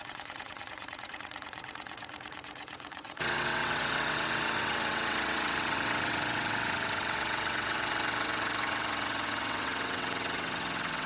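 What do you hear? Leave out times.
Lego pneumatic flat-twin engine running on compressed air: a fast, even chatter of its cylinders and valves with air hissing out.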